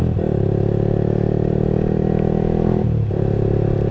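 Yamaha R15 sport bike's single-cylinder engine running under way, its pitch dropping sharply twice, about a quarter second in and again about three seconds in, as gears are changed.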